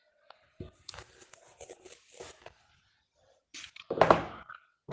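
Scratchy rubbing and scraping from a handheld whiteboard eraser being worked: a run of short, light strokes about a second in, then a few louder strokes near the end.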